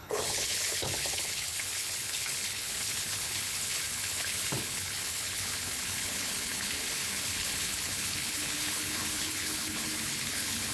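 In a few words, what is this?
frying onions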